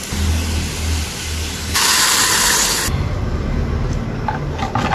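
Hot oil tempering of mustard seed, shallots and dried red chilies sizzling in one short hiss of about a second, midway through.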